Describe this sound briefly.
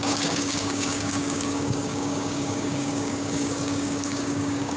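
Onions and spices frying in oil in a steel wok, with a metal spoon stirring and scraping the pan a few times, over a steady low hum.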